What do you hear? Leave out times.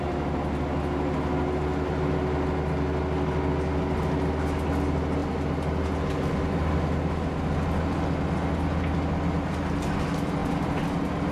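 Scania L94UB single-deck bus heard from inside the saloon while driving.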